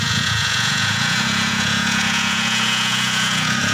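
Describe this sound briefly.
Electric rotary grinder with a burr bit running continuously as it cuts and trims an opening in a black plastic motorcycle headlight cowling. Its motor whine shifts in pitch a few times as the bit is pressed into the plastic.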